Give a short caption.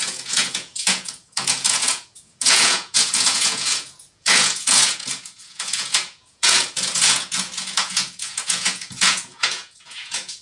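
Loose coins clinking and rattling in a plastic bowl as hands rummage and sift through them: rapid, irregular clatter with short pauses.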